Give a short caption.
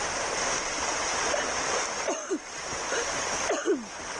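Small waterfall splashing into a rock pool.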